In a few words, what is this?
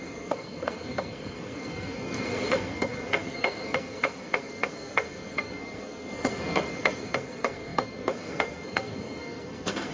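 hammer on anvil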